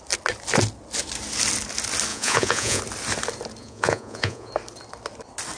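Blue electrical tape being pulled off its roll and wound around a plastic bottle and a birch trunk: a few sharp snaps and clicks, with a stretch of rasping tape pulled off the roll from about a half to two and a half seconds in.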